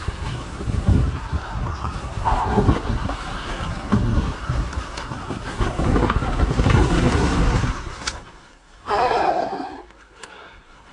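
Commencal Clash mountain bike rattling and rumbling down a steep dirt trail, tyres and frame knocking over roots and ruts, with wind on the microphone. The riding noise stops about eight seconds in, and a brief loud sound follows as the ride ends in a fall.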